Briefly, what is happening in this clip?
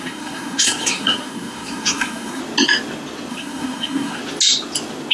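Close-miked eating sounds: wet mouth smacks and chewing of noodles, with wooden chopsticks clicking and scraping on a plate. They come as scattered short clicks.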